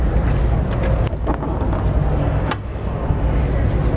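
Steady background noise of a large exhibition hall: a low rumble with indistinct voices, and a couple of brief knocks.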